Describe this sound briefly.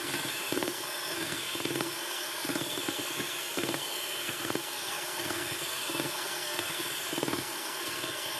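Electric hand mixer running steadily, its beaters whipping a foamy batter in a plastic bowl.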